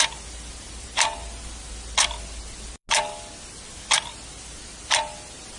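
Clock ticking about once a second, each tick sharp with a brief ring after it.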